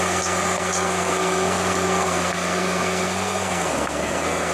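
Komatsu crawler bulldozer's diesel engine running steadily, its pitch sagging about four seconds in as it lugs down, with a few sharp metallic clicks.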